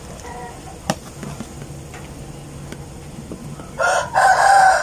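A rooster crowing once, starting near the end: a loud, long pitched call that drops in pitch as it trails off. A single light click about a second in.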